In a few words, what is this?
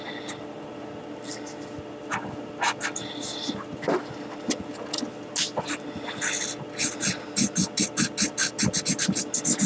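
marker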